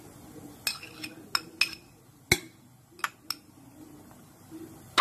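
A steel spoon clinking against bowls as chopped onion is scraped out of a small bowl into a glass mixing bowl: about eight sharp, irregularly spaced clinks.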